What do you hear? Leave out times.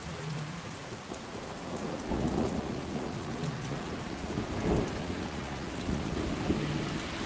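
Thunderstorm: steady rain with thunder rumbling several times in low swells.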